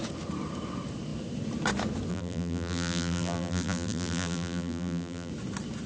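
Shuffling and scraping of a person crawling about under a pickup truck, with a few sharp clicks, the loudest about one and a half seconds in, over a steady low rumble.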